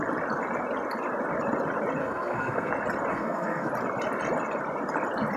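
Shallow, rocky stream rushing steadily over stones.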